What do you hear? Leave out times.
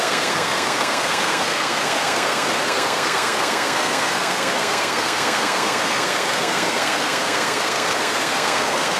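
Waterfall.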